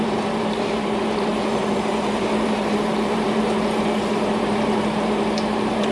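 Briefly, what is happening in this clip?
Steady hum of a kitchen motor or fan with an even hiss, holding one constant tone. A few faint light clicks of a spoon against a saucepan.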